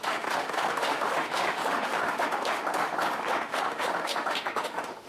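Audience applauding: many people clapping, dying away near the end.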